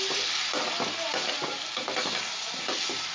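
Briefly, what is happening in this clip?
Diced potatoes and masala sizzling in hot oil in a pan, with a spoon scraping and knocking against the pan at irregular moments as the mixture is stirred.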